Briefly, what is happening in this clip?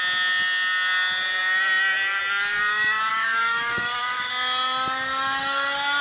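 A 1/5-scale HPI Baja RC car's engine on a flat-out speed run, its pitch climbing steadily as the car gathers speed.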